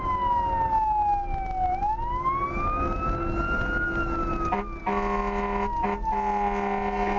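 Fire engine siren wailing, its pitch sliding slowly down and back up over several seconds. About four and a half seconds in, the truck's air horn joins with three blasts, a short one then two longer ones.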